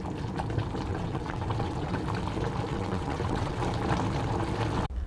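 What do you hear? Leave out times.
Thick creamy pasta sauce bubbling in a pan on the stove, a dense run of small pops and plops.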